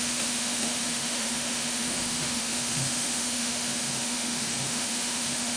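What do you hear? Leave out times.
Thin-sliced beef and mushrooms sizzling steadily on a hot tabletop grill plate, over a steady low hum.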